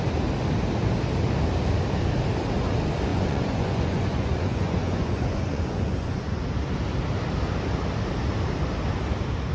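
Steady rushing of a fast mountain river's rapids.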